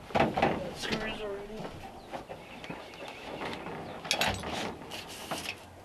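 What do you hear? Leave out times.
Hand-tool work on car door panels.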